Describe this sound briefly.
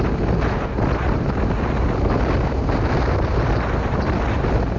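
Wind rushing over the microphone while riding at speed, over the steady drone of a 2015 Yamaha FJ-09's three-cylinder engine.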